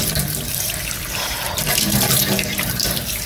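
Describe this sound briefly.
Water running from a tap into a stainless steel sink, splashing as face and hands are washed under the stream.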